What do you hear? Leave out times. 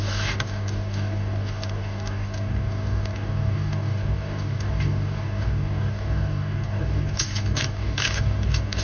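Scattered sharp clicks and ticks of broken glass being chipped off an iPhone X's back, over a steady low hum.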